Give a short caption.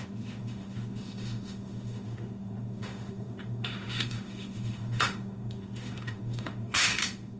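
Metal parts of a semi-automatic pistol clicking and clacking as the barrel, recoil spring and slide are fitted back together.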